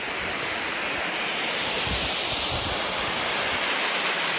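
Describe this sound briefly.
Steady rush of a waterfall, with wind buffeting the microphone in low gusts.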